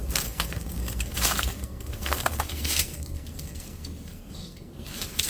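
Dry leaves and twigs crunching and crackling underfoot in irregular steps, over a low rumble of wind on the microphone.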